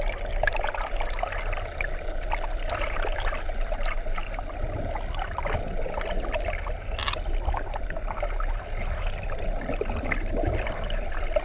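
Underwater sound picked up by a submerged camera: a steady muffled rush and gurgle of seawater with a constant low hum, scattered small clicks, and one sharp click about seven seconds in.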